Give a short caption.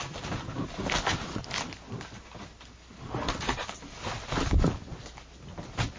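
A cardboard box being cut open and handled: scissors snipping and scraping through packing tape, tape peeling, and cardboard flaps rustling and scraping. There are a few dull thumps as the box is shifted.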